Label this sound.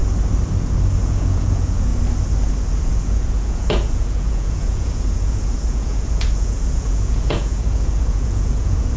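paintbrush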